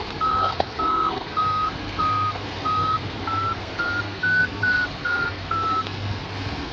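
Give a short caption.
Hang glider variometer beeping in quick short pulses, its pitch rising and falling as the climb rate changes, in several runs with short pauses between: the sign of climbing in a weak, patchy thermal. A steady rush of air runs underneath.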